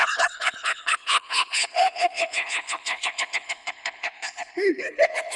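A long, rapid cackling laugh, about six or seven 'ha's a second. It is the killer doll Chucky's laugh, as voiced in the comic dub. A fresh, louder burst of cackling comes near the end before it trails away.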